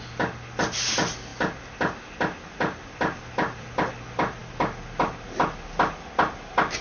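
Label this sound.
ticking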